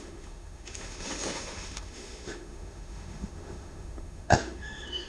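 Hooked pike splashing and thrashing at the water's surface. A single sharp knock comes near the end.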